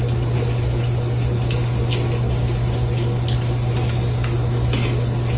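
Crunchy Cookie M&M candies being chewed, heard as a few faint crunches and clicks scattered through, over a steady low electrical hum.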